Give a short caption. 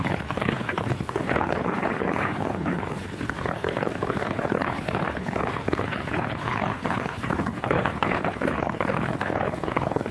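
Hooves of several horses galloping, a dense run of rapid clattering strokes, heard through the heavy hiss and crackle of a worn early-sound-film optical soundtrack.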